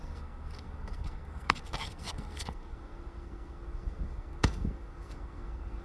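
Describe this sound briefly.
Scattered sharp footfalls and hand slaps on concrete as a parkour runner runs and vaults low walls, over a steady low wind rumble on the action camera's microphone.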